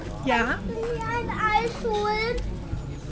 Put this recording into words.
this place near the lake has seen many Sunday tourists and trippers during the last 100 years, now it's almost abandoned, only a small kiosk is left, though many people have a rest here, on this sunny early spring afternoon. (SD702, DPA4060)